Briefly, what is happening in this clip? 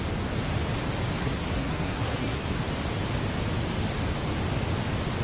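Steady, unbroken rush of a large waterfall's white water at spring flood, a deep rumble under a full hiss, with no change throughout.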